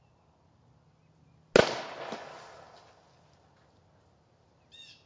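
A PVC vacuum cannon fires with one sharp, loud bang about two seconds in, its tail fading over about a second. The bang comes as the rear aluminium-foil burst disc is knocked through with a rubber mallet and air rushes into the evacuated pipe, throwing the 3-inch PVC end cap out of the other end.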